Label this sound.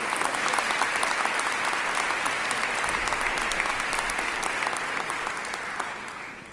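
applause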